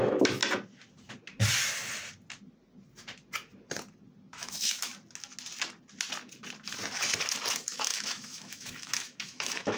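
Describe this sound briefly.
Close-up crinkling and rustling of clear plastic film and metallic foil being handled and pressed onto a paper journal page, with scattered small taps and clicks.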